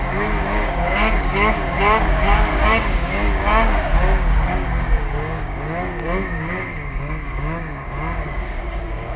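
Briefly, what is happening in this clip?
Snowmobile engine running under load, heard from on board.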